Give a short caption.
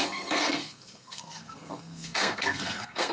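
Metal clinks and clanks from hand tools and steel linkage parts being worked on a buggy's frame.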